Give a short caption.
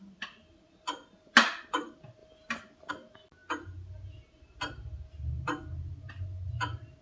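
Antique English longcase (grandfather) clock ticking, a regular train of faint, sharp ticks from its escapement.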